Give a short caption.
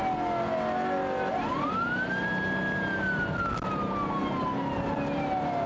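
Police car siren on a slow wail. The pitch climbs quickly, holds briefly.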